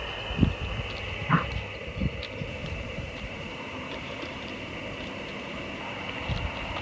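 Steady hiss from a portable ham radio transceiver's receiver while it listens on an open frequency, with no station answering the call. Wind rumble on the microphone and a few soft thumps lie under it.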